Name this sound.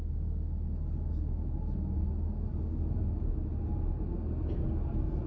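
tram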